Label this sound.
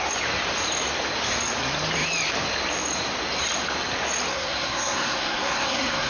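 animal call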